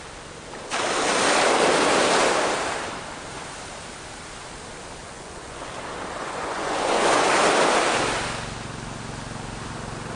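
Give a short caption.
Small waves breaking on a sandy beach.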